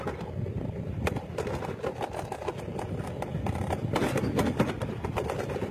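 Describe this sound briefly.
Toboggan sled rattling and rumbling at speed down a stainless-steel trough slide, a steady dense clatter with no let-up.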